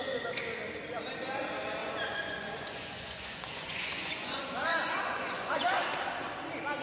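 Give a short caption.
Badminton play in a large hall.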